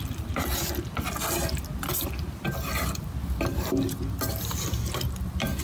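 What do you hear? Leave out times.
Chopsticks stirring and turning chicken drumsticks in sauce in an electric skillet, with irregular clicks and taps against the pan and meat over a soft sizzle of the cooking sauce.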